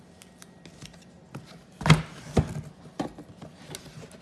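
A cardboard gift box being opened by hand: scattered light clicks and paper scrapes, then two loud knocks a little past halfway as the lid comes off.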